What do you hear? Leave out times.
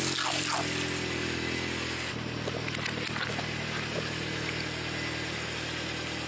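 A car's engine runs at low speed as its tyre rolls over and crushes objects: a foil balloon, water-filled gel-bead balloons and a soda can.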